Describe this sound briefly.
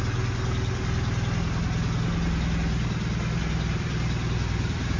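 Honda CB450 DX's air-cooled parallel-twin engine idling steadily.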